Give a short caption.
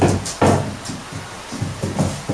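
Kitten pouncing and scampering on a laminate floor after a dangling string toy: irregular light thumps, knocks and scrabbling paws.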